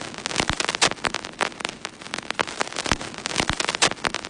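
Crackling static: irregular faint clicks and pops over a low hiss.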